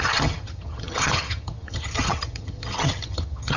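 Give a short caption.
Fluffy slime being pulled out of plastic molds and pressed by hand, giving irregular sticky clicking and crackling.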